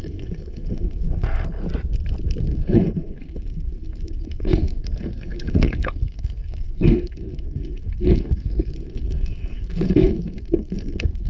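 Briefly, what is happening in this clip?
Underwater sound through an action camera's housing: a steady low rumble with frequent sharp knocks and clicks.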